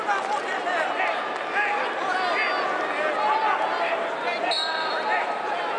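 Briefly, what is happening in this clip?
Large arena crowd at a wrestling match, many voices calling and talking over one another at a steady, loud level.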